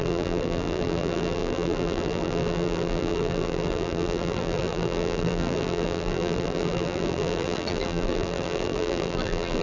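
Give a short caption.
Steady road and engine noise of a car cruising on an elevated expressway, heard from inside the cabin as a continuous low rumble of tyres and engine, with a faint steady high whine over it.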